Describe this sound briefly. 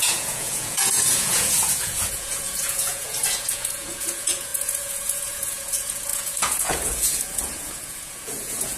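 Dishes and utensils clinking and clattering: scattered knocks and clinks.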